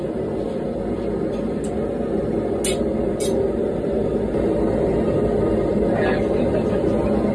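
Gas forge burner running with a steady rushing noise. A few sharp metal clinks come about one and a half to three seconds in.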